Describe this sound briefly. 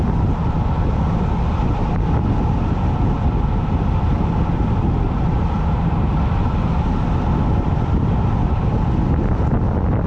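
Wind rushing over the microphone of a bicycle descending at speed, a loud steady noise with a faint steady hum underneath.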